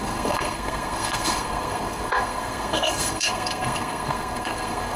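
Scattered light clicks and clinks of small metal tools and parts being handled on a workbench, with a sharper knock about two seconds in and another about a second later.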